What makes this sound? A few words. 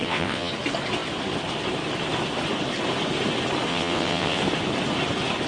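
chicken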